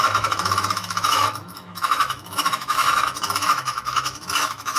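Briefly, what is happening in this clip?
A small pointed steel tool held against the spinning stone wheel of a hand-cranked grinder, grinding with a harsh scraping sound.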